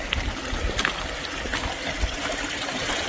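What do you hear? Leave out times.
Water running and trickling steadily, with a few faint clicks.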